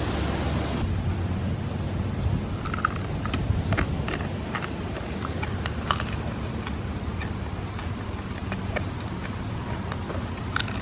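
A steady hiss that cuts off about a second in, then irregular sharp clicks and crunches of a man biting, chewing and tearing at a charcoal-grilled dove held in his hands.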